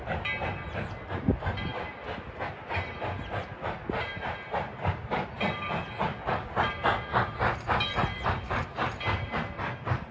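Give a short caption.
Steam locomotive working, its exhaust chuffing in a quick, even rhythm over a steady hiss of steam.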